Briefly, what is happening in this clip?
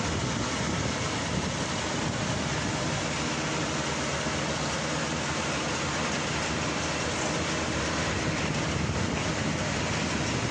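Bimo 102 crawler rice combine harvester running steadily, a continuous engine and machinery sound.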